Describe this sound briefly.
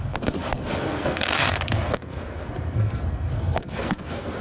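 Consumer fireworks going off in quick succession: many sharp pops, crackles and bangs of bursting effects.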